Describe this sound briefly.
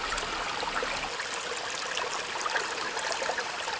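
A shallow stream running steadily over gravel.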